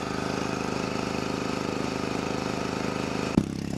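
Small portable generator engines running steadily under load, an even pulsing drone. About three and a half seconds in the sound changes suddenly with a short click and then runs on a little quieter.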